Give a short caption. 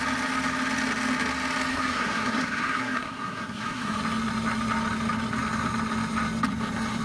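DoALL vertical bandsaw running, its fine-toothed blade cutting through thin-wall steel tubing: a steady motor hum under the rasp of the blade in the cut.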